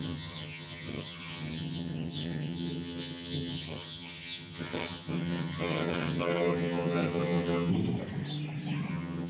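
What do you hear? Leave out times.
A motorcycle engine running steadily.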